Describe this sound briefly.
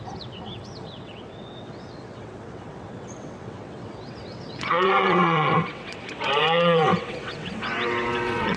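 Red deer stag roaring in the rut.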